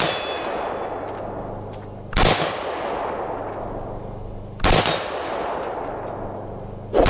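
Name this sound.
rifle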